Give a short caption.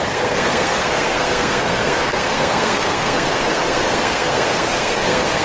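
Little creek waterfall: water spilling steadily over a low drop into a pool, a constant rushing splash.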